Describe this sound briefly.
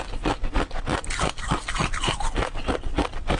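Foam ice being bitten and chewed close to the microphone: a dense run of sharp crunches and crackles, one bite after another without a break.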